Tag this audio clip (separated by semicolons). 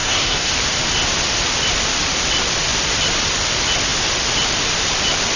ambient; drone; electric; electricity; experimental; pad